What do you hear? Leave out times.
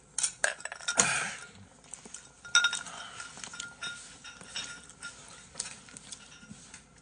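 Spoons clinking and scraping against bowls and a wok as fried rice is scooped up and eaten, in irregular sharp clicks.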